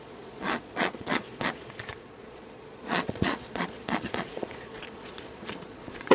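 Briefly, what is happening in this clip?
Honeybees buzzing around an open beehive, with scattered clicks, scrapes and knocks as the hive's parts are handled.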